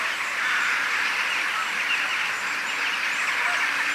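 Many birds calling at once in a steady, dense chatter, with a few higher short chirps over it.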